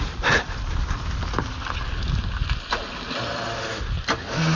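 Modified Dacia 1310 rolling over a gravel dirt track with its engine running weakly and faltering, which is taken for the engine not getting fuel. Several sharp knocks come from the car's loose bodywork, and wind blows on the microphone.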